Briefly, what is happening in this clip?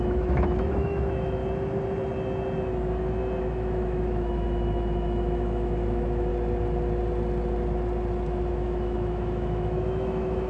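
Bobcat 435 mini excavator's diesel engine running steadily under its hydraulic pump, with a high whine over the engine note and small dips in pitch now and then as the boom and arm are worked. The hydraulics are working again after the main pump's drive coupler was replaced.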